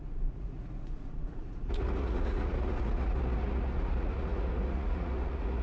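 A loud, steady low mechanical hum with a held tone, starting suddenly about one and a half seconds in and running on without change.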